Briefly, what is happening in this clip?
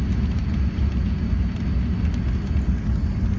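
Steady low rumble inside the cabin of an Airbus A380 taxiing: engines at low thrust and the airframe and wheels rolling along the taxiway, heard through the fuselage.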